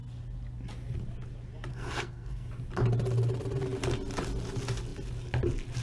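Clear plastic shrink wrap being torn and crumpled off a sealed box of trading cards: irregular rustling and crinkling, with two sharp loud crackles, about three seconds in and again a little past five seconds.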